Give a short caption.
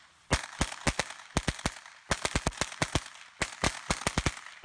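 A string of firecrackers going off in rapid, uneven runs of sharp cracks, with a few short gaps.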